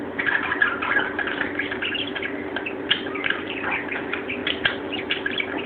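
Small pet parrots chattering in quick, short chirps that run on without a break, over a steady low hum.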